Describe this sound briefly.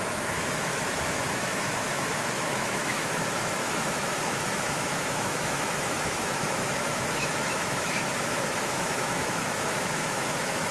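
Small waterfall: water pouring over low, stepped rock ledges into a shallow river, an even, unbroken rush.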